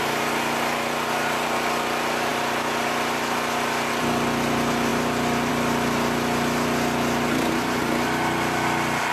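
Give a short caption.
Small single-cylinder petrol engine on a hydraulic log splitter, just pull-started, running steadily with its tone shifting a few times.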